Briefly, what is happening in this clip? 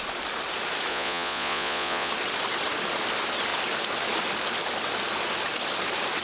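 Steady rush of a forest stream.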